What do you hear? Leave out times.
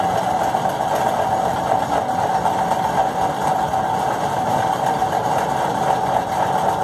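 Steady machine drone with a constant mid-pitched whine, unchanging throughout.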